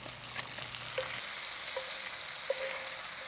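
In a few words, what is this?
frying bacon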